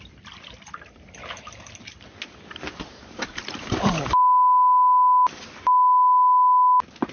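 Two steady high censor bleeps, each about a second long with a short gap between, starting about four seconds in, with all other sound cut out around them: a swear word beeped over. Before them, clothing rustle and clicks from handling a spinning rod and reel.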